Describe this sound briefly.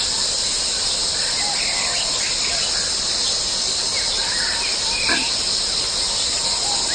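Steady, high-pitched chorus of insects in forest.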